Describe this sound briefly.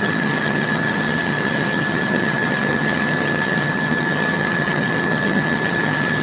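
Level crossing alarm sounder giving a steady high tone while the barriers are down, over a car engine idling at the barrier.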